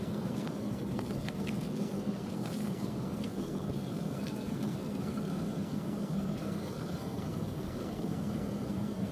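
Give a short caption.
Floodwater pouring and trickling steadily down through a curbside storm drain grate as it is cleared of leaves and twigs, with a few light clicks from the debris being handled.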